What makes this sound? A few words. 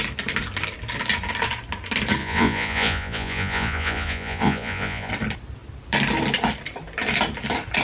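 spoon stirring ice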